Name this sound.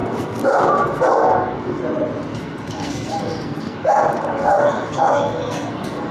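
dog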